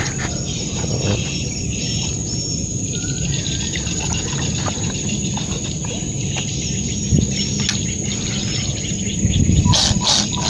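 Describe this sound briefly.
A few handling knocks over quiet outdoor background.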